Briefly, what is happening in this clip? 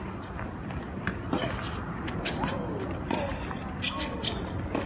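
Tennis rally.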